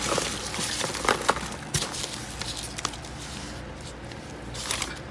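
Paper packaging rustling and crinkling as hands dig through a box of crinkle-cut paper shred and gift bags, with a few sharp crackles.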